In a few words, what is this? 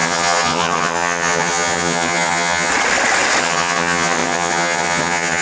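water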